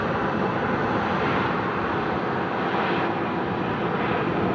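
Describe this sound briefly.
Boeing 747-400's jet engines idling steadily: a constant rushing hum with steady tones running through it.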